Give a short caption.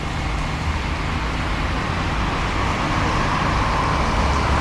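Road traffic on a city avenue: engines of cars and heavier vehicles rumbling steadily as they pass, swelling a couple of times.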